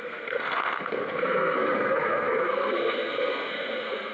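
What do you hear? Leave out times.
Scuba regulator exhaust bubbling and rushing water, heard through an underwater camera housing, swelling in three long surges as the diver breathes out.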